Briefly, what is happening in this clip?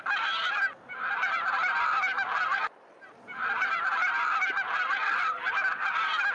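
A flock of geese honking in a dense, continuous clamour.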